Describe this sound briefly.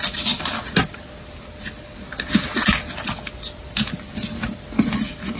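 Thin origami paper crinkling and rustling as a twist-fold tessellation is folded and creased by hand, in scattered soft crackles.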